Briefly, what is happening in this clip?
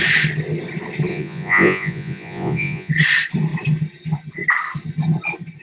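A semi-automated whisky bottle filling and corking line running.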